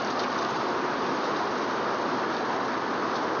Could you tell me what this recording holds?
Soundscapes > Nature
Autumn field recording in a location where two different cultures merge. The sounds of resident birdsong, the sound of falling leaves, the occasional dog barking, and the occasional car passing by. Tascam DR05